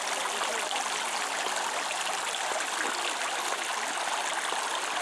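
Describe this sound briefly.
Water splashing and running steadily from a lakeside water feature, where a row of small jets arcs over a concrete edge into the pool.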